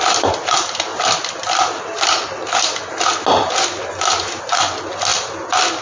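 Crisp fried popcorn chicken pieces tossed in a plastic bowl to coat them with chaat masala, landing back in the bowl with a crunchy rattle about three times a second.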